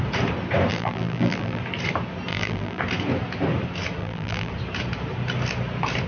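A knife slicing through leek stalks held in the hand, making short crisp cuts at an uneven pace, over a steady low hum.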